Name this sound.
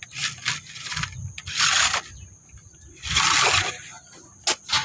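RC car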